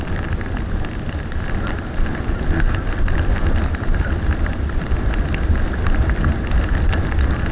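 Toboggan runners sliding fast over packed snow, a steady crackling hiss with many small ticks, under a low rumble of wind on the microphone.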